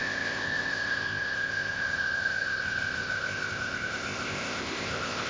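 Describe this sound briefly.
Rolls-Royce/Snecma Olympus 593 turbojet running on a ground test rig: a loud, steady jet rush with a high whine on top.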